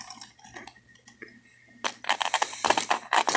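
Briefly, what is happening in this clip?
Small plastic clicks and taps from a model train hopper car being handled and pried at.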